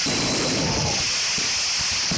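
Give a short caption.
Fireworks going off without a break: a dense run of overlapping bangs and crackling over a steady hiss.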